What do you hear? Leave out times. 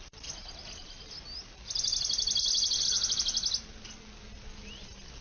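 Small songbirds chirping and calling in pine forest.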